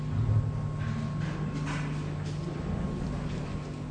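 Steady low hum of machinery in a brewery tank cellar, with a few faint footsteps and knocks as people walk past the stainless-steel tanks.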